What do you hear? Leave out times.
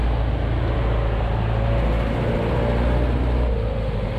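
City street traffic: motor vehicle engines, including a bus, running and passing close by, with a steady rumble throughout.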